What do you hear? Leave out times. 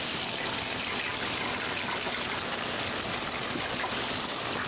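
Dumplings frying in a deep fryer of hot oil, with a steady, dense sizzle and crackle.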